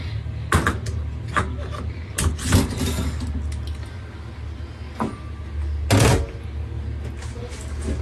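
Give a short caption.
Irregular clicks and knocks of an aluminium ice ball press and its parts being handled and set down on a wire rack.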